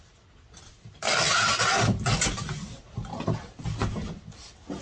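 A cardboard mower box being opened: a loud rip and scrape about a second in, then shorter rustles and scrapes of the flaps being pulled open.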